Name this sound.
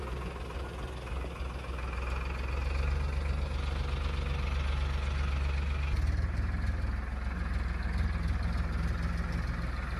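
tractor engine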